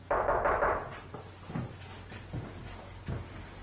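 Rapid run of loud knocks on a flat's front door, lasting about a second, followed by a few fainter thumps.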